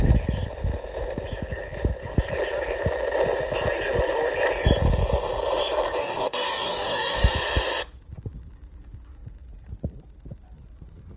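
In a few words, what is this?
radio scanner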